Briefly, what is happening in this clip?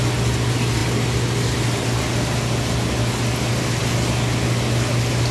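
Aquarium filtration equipment running: a steady low hum under an even hiss.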